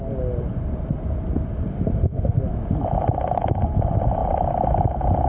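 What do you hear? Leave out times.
Low rumbling water noise picked up by a camera held underwater in a shrimp pond.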